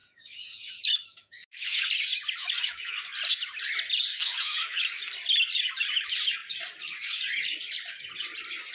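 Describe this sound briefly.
Budgerigars chirping and squawking.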